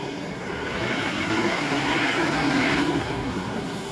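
Engine running steadily, swelling louder for a couple of seconds in the middle as its pitch rises slightly and falls back.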